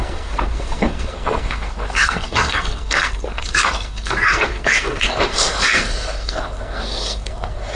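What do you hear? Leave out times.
Close-up eating sounds of spicy instant noodles: slurping, chewing and forks on plates, with sharp breaths blown out against the chili heat.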